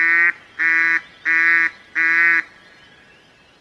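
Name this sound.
duck call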